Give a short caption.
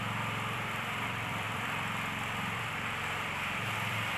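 Walk-behind concrete power trowel with a small air-cooled petrol engine, running steadily at working speed as its spinning blades float a fresh concrete floor.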